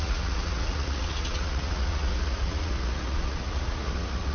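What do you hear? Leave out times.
Steady rain falling on a flooded courtyard, a constant hiss with a low steady rumble beneath it.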